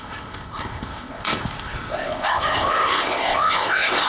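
A softball bat striking the ball once with a sharp crack about one and a half seconds in. Then several spectators start shouting and cheering, growing louder toward the end.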